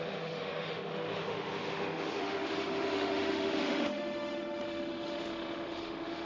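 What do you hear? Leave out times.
MQ-1 Predator drone's Rotax 914 four-cylinder piston engine and pusher propeller passing overhead.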